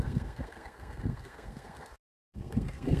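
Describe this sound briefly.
Dogs splashing through shallow lake water, with wind rumbling on the microphone.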